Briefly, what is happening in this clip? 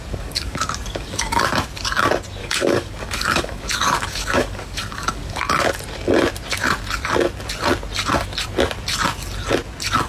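Hard, clear ice cubes being bitten and chewed: a rapid, irregular run of sharp, crisp cracks and crunches.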